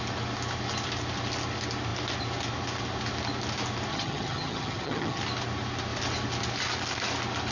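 Plastic spawn bag of grain crinkling and rustling in short bursts as it is cut open with scissors and handled, with a louder flurry near the end. A steady low hum from the laminar flow hood's fan runs underneath.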